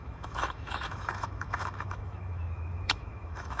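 Paper and a plastic bait bag being handled, with short rustles and crinkles and one sharp click about three seconds in, over a low rumble of wind on the microphone.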